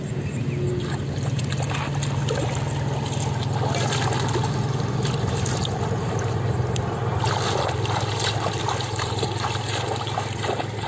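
Shallow floodwater splashing and sloshing as it is scooped by hand and waded through, many small splashes one after another, with a steady low rumble underneath.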